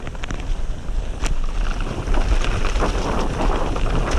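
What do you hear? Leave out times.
Wind rushing over the camera microphone and knobbly tyres rolling over a wet dirt trail on a fast mountain-bike descent, with frequent sharp clicks and knocks from the bike going over bumps and roots.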